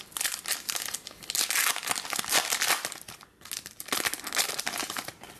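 Foil trading-card pack wrapper crinkling and tearing as it is pulled open by hand, a dense run of rustles with a brief lull about halfway through. The sound dies away about a second before the end.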